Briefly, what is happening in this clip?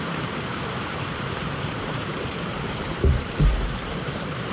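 River water rushing steadily over rocks in a riffle.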